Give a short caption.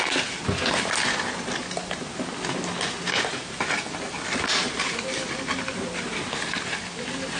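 Small plastic Minion toy parts handled and pressed together, making scattered clicks and crinkles.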